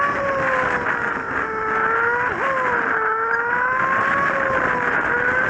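Kawasaki Z750's inline-four engine running under way. Its pitch rises and falls gently, with a brief sharp dip about two seconds in.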